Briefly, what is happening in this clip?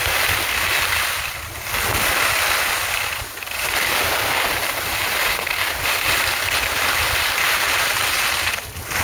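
Skis hissing over snow with wind rushing and buffeting the microphone on a downhill run.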